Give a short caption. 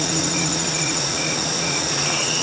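Field crickets and other insects trilling steadily.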